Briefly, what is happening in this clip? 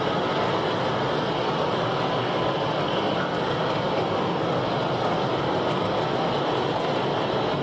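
Ocean surf: a loud, steady roar of breaking waves, dense and even, with no single wave standing out.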